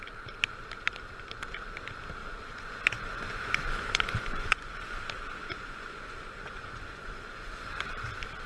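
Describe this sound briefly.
Whitewater rapids rushing around a kayak as it runs the river: a steady wash of water with frequent short, sharp splashes.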